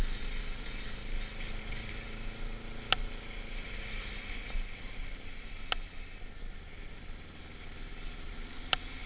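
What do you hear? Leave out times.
Motorcycle running at a steady cruising pace, its engine note fairly even, under a heavy low rumble of wind on the camera's microphone. A few short sharp clicks are scattered through it.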